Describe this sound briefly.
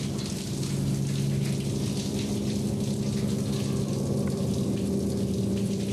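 Shower water spraying steadily, a continuous hiss, with a low droning hum of several steady tones underneath.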